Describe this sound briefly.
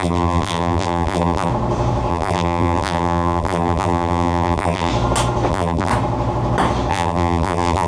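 Table-tennis rally.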